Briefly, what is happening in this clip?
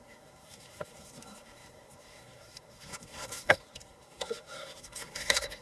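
Kitchen knife cutting into a firm slab of smoked bacon on a wooden cutting board: quiet scraping strokes with a few sharp knocks.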